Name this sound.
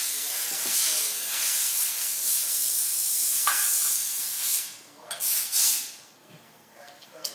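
hiss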